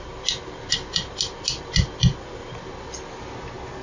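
A soft-faced mallet tapping a roll pin into a 200-4R transmission valve body. There are about eight light, quick taps over two seconds, and the last two land as duller thumps. This is the retaining roll pin that holds the valve train's end cap being driven into its bore.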